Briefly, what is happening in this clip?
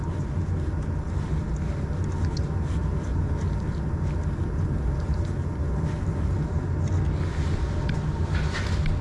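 Steady low machine hum.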